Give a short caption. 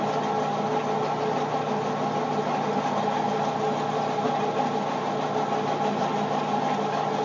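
A motor or engine running steadily, giving a constant hum with several fixed tones that never change.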